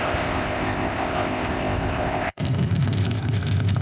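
Turbocharged diesel engine of a rat rod flatbed truck running steadily as the truck rolls by. About two and a half seconds in it cuts abruptly to a hot rod pickup's engine, a different, lower-pitched note with fast, even pulses.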